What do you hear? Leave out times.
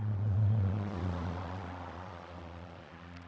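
A pickup truck driving past on the road.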